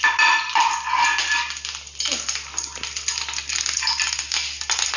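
Steel ladle spreading ghee around a hot nonstick frying pan: light scraping and clicks of metal on the pan, with a faint sizzle from the ghee.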